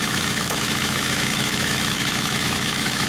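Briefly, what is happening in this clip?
Modified off-road 4x4's engine revving in bursts as it climbs a steep slope.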